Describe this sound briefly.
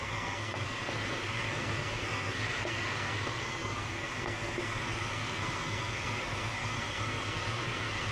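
Steady rush of air streaming over a glider's canopy and fuselage in flight, heard from inside the cockpit.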